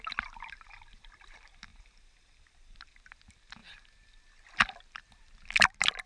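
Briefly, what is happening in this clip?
Sea water lapping and sloshing against an action camera bobbing at the surface and dipping under, with muffled gurgling and scattered sharp splashes.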